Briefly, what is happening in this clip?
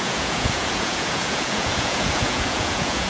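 Ocean surf washing steadily onto a rocky shore, with wind buffeting the microphone in a few short low thumps.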